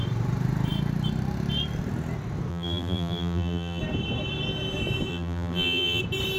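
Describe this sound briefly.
Busy city road traffic: a steady rumble of engines.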